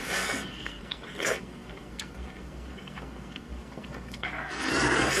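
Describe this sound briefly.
A person slurping jjajang ramyeon noodles in two long slurps.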